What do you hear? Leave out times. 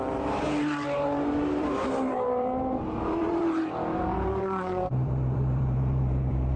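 Car engine and exhaust accelerating hard, the pitch rising and stepping through several gear changes.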